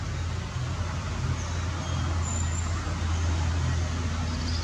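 A steady low motor rumble, like nearby road traffic, strongest a few seconds in.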